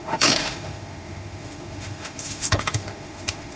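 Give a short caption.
Pieces of fried mackerel being laid by hand into a pot of hot sauce: soft wet squelches and scattered sharp clicks against the pot.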